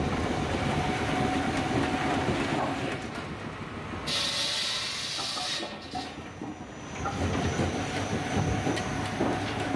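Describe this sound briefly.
Chinese wood-peeling machinery running: the motors hum steadily under a continuous rattling clatter as logs are turned and shaved into veneer.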